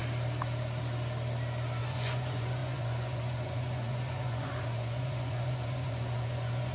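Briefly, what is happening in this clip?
Steady low machine hum with a few faint higher overtones and a few faint soft clicks.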